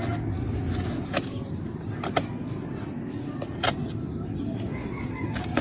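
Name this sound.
bird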